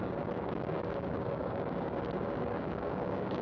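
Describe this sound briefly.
Twin Mercury OptiMax 300XS two-stroke V6 outboards running steadily at high speed, around 110 km/h, with a constant engine tone over the rush of wind and spray.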